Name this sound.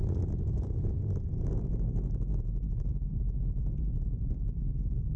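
wind noise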